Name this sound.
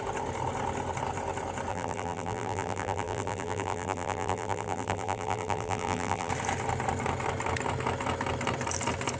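meat grinder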